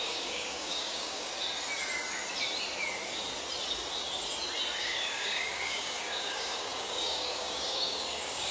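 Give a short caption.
Nature soundscape of many birds calling, with short chirps and calls overlapping all the way through over a steady, even hiss.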